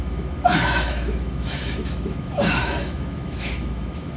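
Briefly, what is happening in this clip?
A man breathing hard under the effort of bodyweight dips.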